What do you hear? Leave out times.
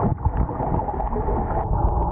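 Steady muffled underwater rushing and bubbling from the exhaled air bubbles of a surface-supplied hookah breathing regulator.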